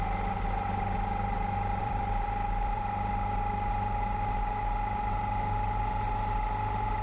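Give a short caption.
Motorcycle engine running at cruising speed under loud wind rush on the helmet.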